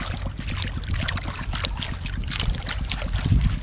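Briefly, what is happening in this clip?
Shallow seawater sloshing and trickling as a plastic basket of mud is swished through it to wash out clams, with a continual patter of small clicks.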